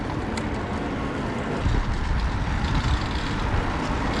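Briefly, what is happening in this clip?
Street traffic noise heard from a moving bicycle.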